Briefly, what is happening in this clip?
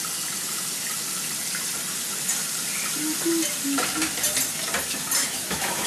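Kitchen tap running steadily into a pan in the sink, with clinks of dishes and utensils.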